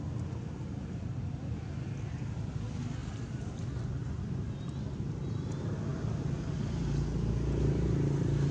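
An engine running steadily, getting louder over the last two seconds or so, over a haze of outdoor noise.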